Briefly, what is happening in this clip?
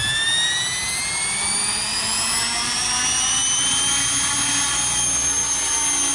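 Electric Logo 600 SE radio-controlled helicopter spooling up.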